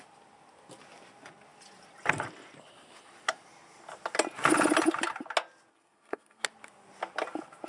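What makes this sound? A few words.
generator engine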